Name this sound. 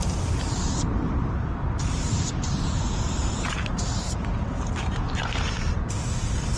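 spray can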